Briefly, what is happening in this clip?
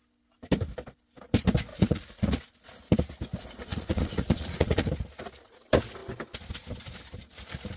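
Cardboard boxes and packing paper being handled: irregular rustling, scraping and small knocks.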